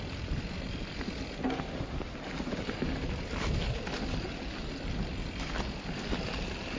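Mountain bike rolling over a rough dirt trail: a steady rumble of tyres and wind on the microphone, with scattered knocks and rattles from the bike over bumps.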